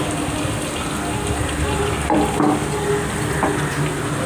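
Chicken biryani masala sizzling faintly in a pan on a low flame, with two sharp knocks a little after two seconds in and a lighter one later as cooked basmati rice is scooped onto it.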